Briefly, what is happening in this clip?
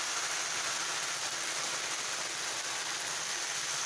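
Thin rava dosa batter sizzling on a hot dosa tawa: an even, crackling hiss that slowly fades.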